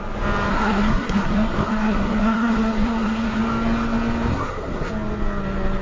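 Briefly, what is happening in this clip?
Peugeot 106 rally car's four-cylinder engine running hard at high revs, heard from inside the caged cabin.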